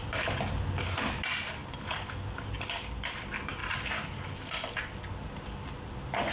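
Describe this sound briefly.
Crabs and shrimp being tossed in a wok with a wooden spatula: hard shells clack against each other and the pan in irregular knocks.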